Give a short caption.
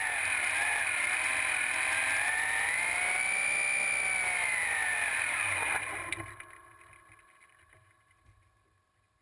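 A few knocks.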